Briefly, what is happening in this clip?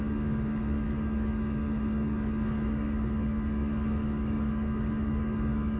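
Airbus A320 in flight, heard from inside the cabin: the engines and rushing air make a loud, steady drone with a strong low hum and several faint steady whines above it.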